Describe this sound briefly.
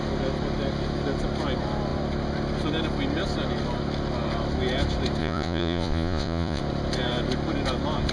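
A steady low drone of outdoor background noise with faint, indistinct voices.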